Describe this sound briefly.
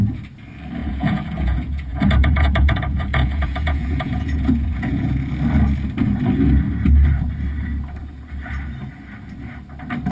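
Wind rumbling on an action-camera microphone with water rushing along a sailing yacht's hull.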